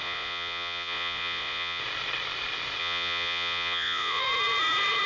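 CB radio receiver giving static hiss with faint steady heterodyne whistles; about four seconds in, a station keys up and a louder carrier comes in with steady and wavering whistling tones, pushing the S-meter up.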